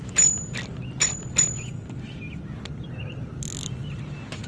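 Sharp clicks from fishing tackle, four in the first two seconds, each with a brief high metallic ring, as a snagged lure's line and baitcasting reel are worked by hand. A short hiss follows about three and a half seconds in.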